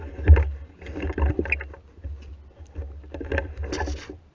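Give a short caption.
Handling noise on a rifle-mounted camera as the rifle is carried and swung.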